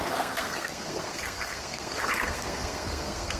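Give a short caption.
Small waves lapping at a sand-and-pebble shoreline: a steady wash with a few brief splashes.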